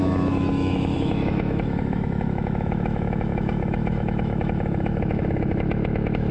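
Two-stroke KA100 kart engine coming off the revs over the first second or so, then running steadily at low revs with a fast, even pulsing.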